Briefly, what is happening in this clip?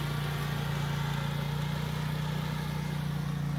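A Beast zero-turn riding mower's engine running steadily as it tows a lawn sweeper across the grass.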